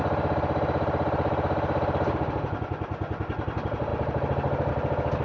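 Engine of a hydraulic power unit running steadily while it drives a jack cylinder that lifts a settled brick column, building pressure toward about 2500 PSI. It drops slightly in level about halfway through, then steadies.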